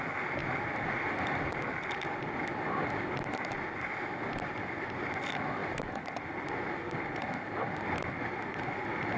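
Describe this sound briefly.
Thundercat inflatable racing boat running at speed through swell: a steady rush of wind on the microphone mixed with engine and water noise, broken by frequent sharp ticks.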